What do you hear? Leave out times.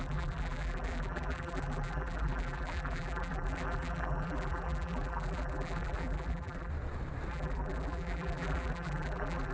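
A car driving at steady speed, heard from on board: a continuous low rumble of engine and road noise, heaviest in the deep bass.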